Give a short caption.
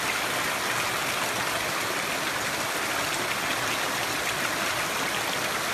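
A small, shallow mountain creek running over rocks, with a steady, even rush of flowing water.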